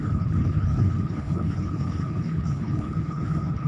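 Steady engine and tyre rumble heard inside a car's cabin while driving on a snow-covered road, with a faint steady high whine above it.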